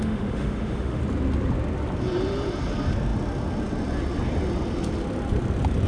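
Riding noise from a moving Lectric XP e-bike: steady low rumble of wind on the microphone mixed with tyre noise on pavement.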